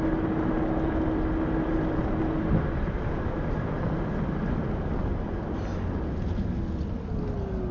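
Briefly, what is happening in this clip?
Ninebot Max G30P electric kick scooter riding along a park path: steady rumble of wind and tyres on the mic.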